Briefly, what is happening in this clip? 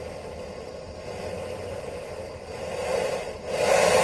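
Portable backpacking stove burner running on propane from a small cylinder through an adapter hose, its lit flame hissing steadily.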